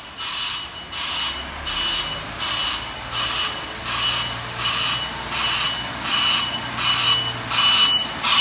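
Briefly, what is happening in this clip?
Reversing alarm on a grab lorry (tipper truck with loading crane) sounding as it backs up.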